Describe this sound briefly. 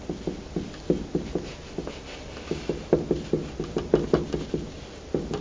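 Marker pen writing on a whiteboard.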